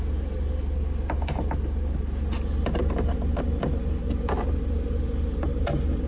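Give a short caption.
Sharp plastic clicks and knocks as a Ford Focus front door trim panel is worked back on with a screwdriver and pressed into place around the armrest and window switch, over a steady low hum.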